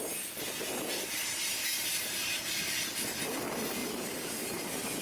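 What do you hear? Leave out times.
Norfolk Southern double-stack intermodal train passing, led by an SD70ACe and an ES44AC diesel locomotive.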